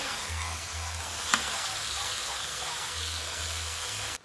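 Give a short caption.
Diced bottle gourd frying with a steady sizzle in a steel wok while a wooden spoon stirs it, with a few knocks of the spoon against the pan.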